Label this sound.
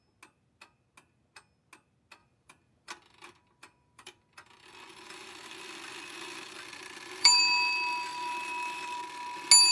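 clock and bell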